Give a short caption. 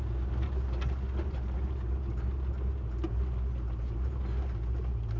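Land Rover Defender 90's Rover 3.9 V8 running as the truck drives along, a steady low engine hum.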